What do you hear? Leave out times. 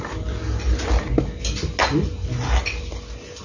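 Spoons and cutlery clinking against plates and pots as people eat, a handful of separate sharp clinks spread through the moment.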